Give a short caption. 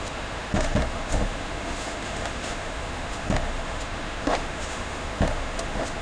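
Computer mouse clicking.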